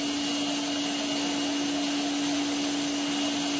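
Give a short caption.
Gas forge burner running: a steady rushing noise with a constant hum.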